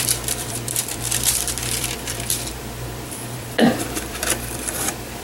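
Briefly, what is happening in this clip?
Thin sheet of heat-transfer foil crinkling as it is peeled off a foiled cardstock card front.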